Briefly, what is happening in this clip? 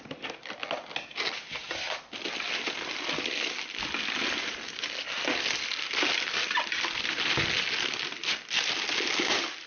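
Plastic packaging bags crinkling and rustling as a boxed blender is unpacked.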